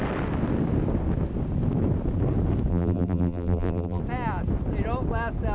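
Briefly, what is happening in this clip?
Strong storm wind buffeting the microphone in gusts that swell and ease, over the rush of rough, whitecapped water around a sailboat.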